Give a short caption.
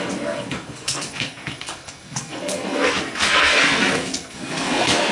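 A make-believe burnout for a toy drag car: a string of long hissing, scrubbing bursts that swell and fade.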